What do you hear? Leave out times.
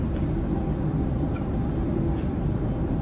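Airliner cabin noise in cruise: a steady rush of engine and airflow noise, heaviest in the low end, with faint steady hums in it.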